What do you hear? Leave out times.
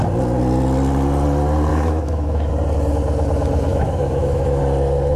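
Motorcycle engine through a straight-pipe exhaust, heard while riding.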